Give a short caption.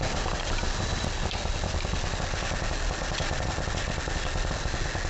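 A pot of water at a rolling boil, bubbling and rumbling steadily, with a few light clicks of metal tongs against the pot as mustard greens are pushed into the water.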